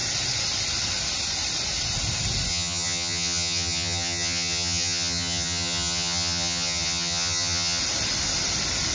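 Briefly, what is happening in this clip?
Steam hissing from LMS Stanier 2-6-0 No. 13268, a steam locomotive.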